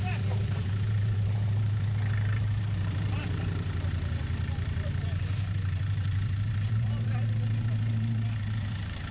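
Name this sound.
4x4 engine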